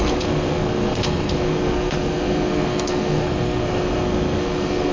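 Scattered sharp clicks of a computer mouse, about eight of them in the first three seconds, over a steady background hiss with a faint hum.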